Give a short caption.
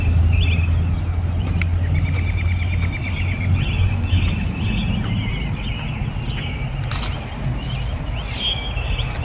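Songbirds chirping and singing in short phrases.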